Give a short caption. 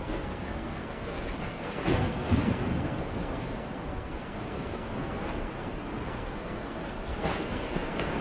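Waves washing and breaking, with wind buffeting the microphone; the wash swells up louder several times.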